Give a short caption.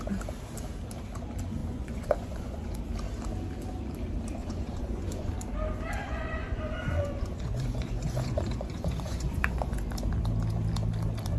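Close-up rustling and small clicks of a macaque's fingers picking through a man's hair.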